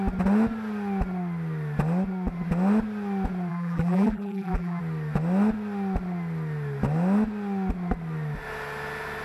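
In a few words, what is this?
car engine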